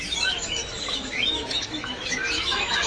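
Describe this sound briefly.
Many caged songbirds chirping and calling over one another: a dense chorus of short chirps and whistles.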